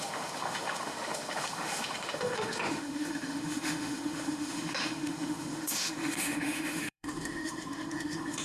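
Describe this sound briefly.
Tomato-based chicken stew simmering and bubbling in a skillet.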